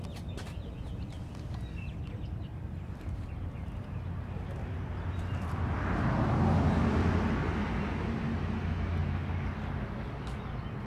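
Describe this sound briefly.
Outdoor ambience: birds chirping over a steady low hum, with scattered light clicks.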